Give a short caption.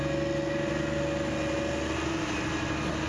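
Diesel engine of a Challenger MT765C rubber-tracked tractor running steadily under load while pushing silage. Its pitch rises and falls briefly a couple of times.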